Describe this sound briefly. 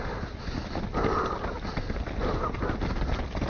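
Mountain bike riding fast down a rough, rocky trail: tyres rolling over leaf litter and stones, with a steady rattle and clatter of many small knocks from the bike.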